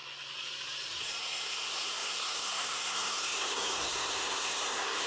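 Black & Decker DR260 corded 3/8" drill with a 5.5 amp brushed motor, run up on its variable-speed trigger. The motor whine rises steadily in pitch and loudness over about three seconds, then holds at full speed with a strong rush of air from the motor's cooling fan.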